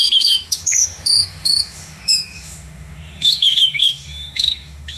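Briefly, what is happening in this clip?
Orange-headed thrush singing: a long run of varied, rapid whistled phrases broken by short pauses.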